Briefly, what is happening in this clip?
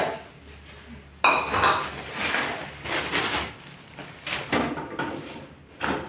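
Steel dishes and utensils clattering and clinking as cookware is handled.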